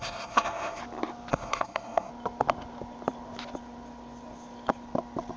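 Irregular sharp clicks and knocks of a knife, hands and camera being handled on a wooden cutting board, thickest in the first half with one loudest knock, then a few lighter taps near the end, over a faint steady hum.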